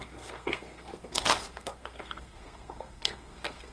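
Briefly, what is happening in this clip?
Close-miked biting and chewing of a sandwich, with wet mouth clicks and a few crinkles of its paper wrapper.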